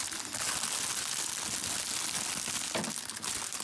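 Clear plastic bags crinkling continuously as hands handle and spread out small self-seal bags of square diamond painting drills.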